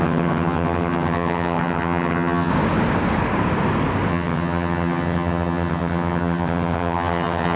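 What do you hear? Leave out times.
City street traffic: cars driving along a multi-lane road.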